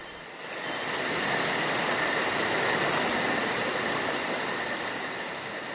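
Insects chirping and trilling: a steady high trill and a quick, even chirping, about five a second, over a steady hiss that swells about half a second in.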